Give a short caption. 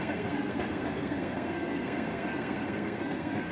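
Freight locomotive horn sounding the crossing signal.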